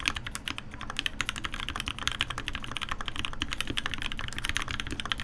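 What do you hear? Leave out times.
Rapid, continuous typing at speed-test pace on a TGR Alice split 60% mechanical keyboard with a brass plate, GMK keycaps and lubed 68 g Gateron Black Ink linear switches.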